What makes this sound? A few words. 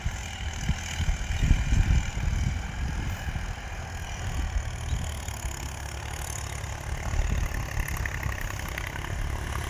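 tractor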